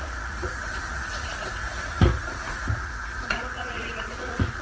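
A utensil mixing salad in a glass bowl, knocking against the bowl a few times, the loudest knock about two seconds in.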